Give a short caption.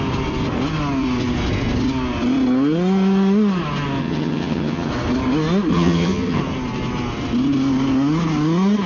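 Yamaha YZ125 125cc two-stroke dirt bike engine being ridden hard, revving up and dropping back again and again, its pitch climbing and falling with each burst of throttle.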